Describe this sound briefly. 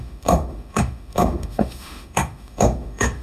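Hammer striking repeatedly, each blow with a short high ring: a quick run of about eight taps, a short pause.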